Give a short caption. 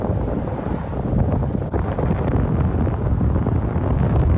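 Strong wind buffeting the microphone.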